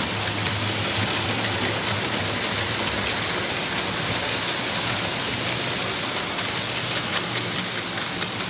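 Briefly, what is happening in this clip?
Märklin H0 model trains running on metal M track: a steady rattle of wheels over the rails and joints, with a low hum underneath.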